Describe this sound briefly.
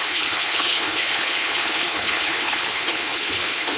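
Raw chicken pieces sizzling in hot oil in a metal wok.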